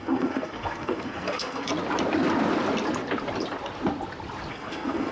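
Sea water sloshing and splashing against the hull of a small boat, with scattered clicks and knocks.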